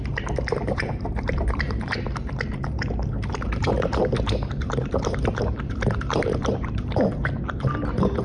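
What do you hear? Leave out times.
French bulldog lapping soup and licking a plate clean: quick, wet licking clicks in a rapid, uneven run.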